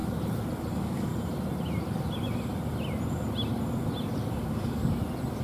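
A steady low rumble of outdoor background noise, with a few short, high bird chirps from about one and a half to four seconds in.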